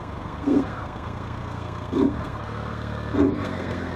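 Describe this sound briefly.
Small motorcycle engine running steadily while riding, with wind noise on the helmet-mounted microphone.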